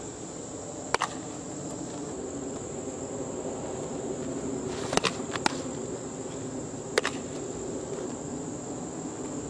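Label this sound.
softball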